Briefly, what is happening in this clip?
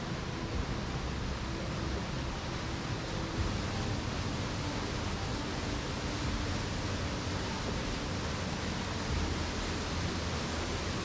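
Waterfall rushing steadily, an even unbroken noise.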